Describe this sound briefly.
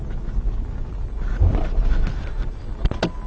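Patrol car engine and road rumble heard inside the cruiser as it pulls up.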